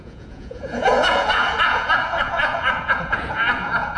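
A man laughing in a quick run of repeated chuckles, starting about a second in.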